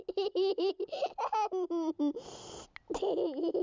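A young child laughing in rapid, high-pitched bursts, with a breath drawn in about halfway through and a second run of laughter near the end.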